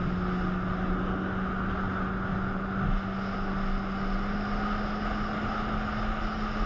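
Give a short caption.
Jet ski engine running steadily at speed.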